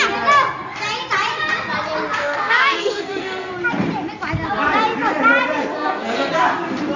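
A group of children shouting, squealing and laughing together while playing an active game, with several high rising squeals among the voices.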